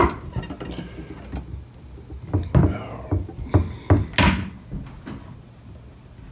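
Wooden rolling pin knocking and rolling on a wooden cutting board: a sharp clunk just after the start, then a cluster of knocks around three to four and a half seconds in, the last the loudest.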